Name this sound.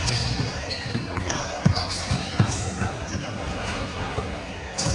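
scoreboard buzzer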